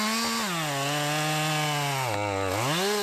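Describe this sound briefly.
Chainsaw felling a standing dead maple, its engine pitch wavering as it cuts under load.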